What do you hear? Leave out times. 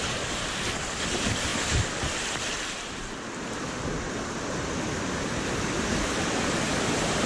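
Whitewater rapids rushing and splashing around a kayak running through them.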